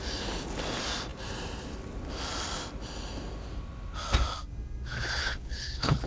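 A man breathing heavily, a series of hissy breaths roughly a second apart. Two sharp knocks come near the end.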